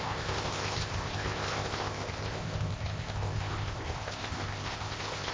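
Harbour ambience: a steady wash of water with a constant low hum underneath.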